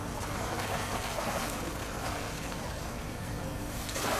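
Small harbor waves lapping and splashing at the water's edge, with a louder wash of water about four seconds in.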